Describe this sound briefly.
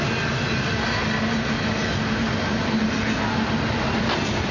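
A diesel-hauled intermodal freight approaches with a low, steady rumble.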